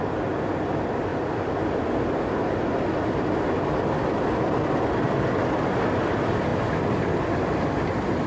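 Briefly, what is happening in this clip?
Alco-engined diesel locomotive 4501 arriving.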